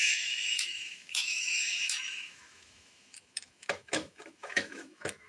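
Plastic parts of a toy train being handled and pulled apart: a rough scraping noise for about three seconds with a few sharp clicks through it, then scattered light clicks and ticks.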